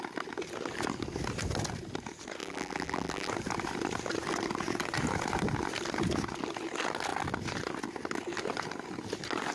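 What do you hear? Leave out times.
Ice skates gliding and striding on natural lake ice: a continuous scraping hiss of steel blades, with sharper scrapes and clacks now and then as the skaters push off.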